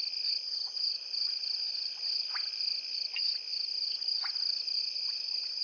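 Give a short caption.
Night chorus of frogs and insects.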